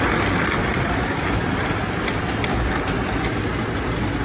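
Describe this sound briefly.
Toy model train rolling past on its track.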